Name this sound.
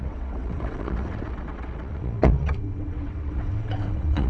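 glass jar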